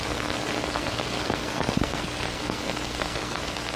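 Steady hiss with scattered faint clicks and a faint steady hum: surface noise of an old 1940s film soundtrack, with no clear machine sound.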